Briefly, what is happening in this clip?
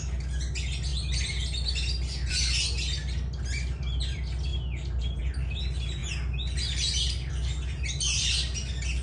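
Lovebirds (Agapornis) chattering nonstop in rapid, shrill, high-pitched squawks and chirps, over a steady low hum.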